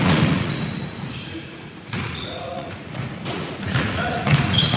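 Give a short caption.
Basketball bouncing repeatedly on a hardwood gym floor, mixed with players' shouts and calls, all echoing in a large gymnasium.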